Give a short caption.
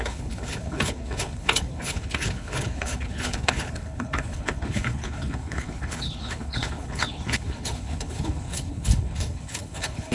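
Hand tools and fingers working on an old amplifier's metal chassis: scattered small clicks and scrapes, with a few sharper knocks.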